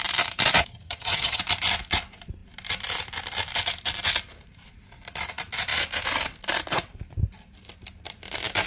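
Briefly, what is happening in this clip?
Velcro (hook-and-loop) pads being ripped off a Velcro base.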